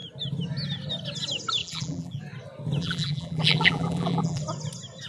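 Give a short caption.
Young game-fowl chicks peeping with short falling chirps and pecking grain from a steel bowl with sharp clicks.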